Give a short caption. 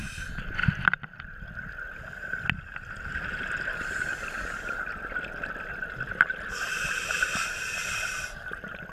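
Scuba diver breathing underwater through a regulator.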